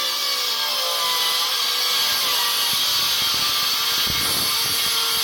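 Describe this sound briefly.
Cordless circular saw plunge-cutting into a plywood boat panel, running loud and steady under load as the blade cuts through the wood.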